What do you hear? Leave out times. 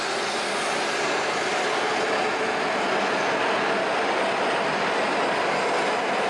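Hokuriku Shinkansen bullet train moving past the platform: a steady loud rush of motor and wheel noise.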